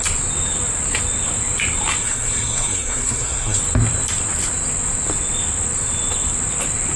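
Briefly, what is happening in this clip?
Small mouth and hand eating sounds, soft chewing clicks and smacks, over a steady high-pitched insect chirring.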